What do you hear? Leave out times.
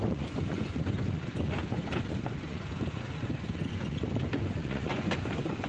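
Motorcycle engine running at low speed as the bike rolls over the wooden plank deck of a suspension bridge, with scattered knocks and clatter from the boards.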